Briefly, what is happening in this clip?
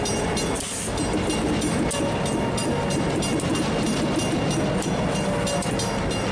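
EMD diesel switcher (SW1500) and GP38-2 road locomotive running as they pass close by at low speed, engine drone with wheel noise and clicking over the rails.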